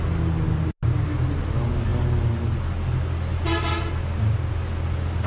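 A vehicle horn toots once, briefly, about three and a half seconds in, over a steady low rumble of traffic. The audio drops out for a moment about half a second in.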